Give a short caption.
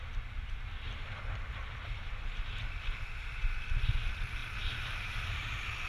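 Wind buffeting a handlebar-mounted action camera's microphone during a ride on a road, a steady low rumble with hiss.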